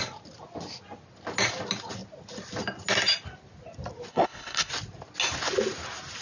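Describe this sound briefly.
Metal spoon and food clinking and knocking on a ceramic dinner plate as watermelon wedges and wrap halves are set onto it: an irregular series of sharp clinks.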